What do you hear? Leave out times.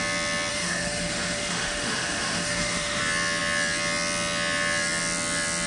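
Corded electric dog grooming clipper running with a steady, even buzzing hum as it shaves close through a dog's belly and groin fur.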